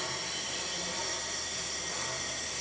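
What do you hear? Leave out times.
Triple-expansion stationary steam pumping engine turning over on compressed air instead of steam, running steadily with an even mechanical noise from its moving parts.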